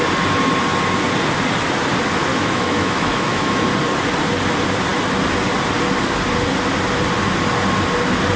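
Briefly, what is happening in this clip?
Drying blowers of a California Rohé C45 rollover car wash running in the drying stage: a steady rush of air with a steady hum.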